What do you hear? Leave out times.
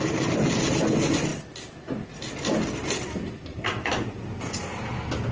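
Electric sewing machine stitching a seam through dress fabric.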